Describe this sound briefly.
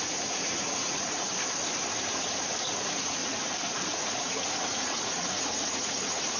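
Mountain stream water running over rocks, with a small cascade spilling between boulders: a steady, unbroken rush.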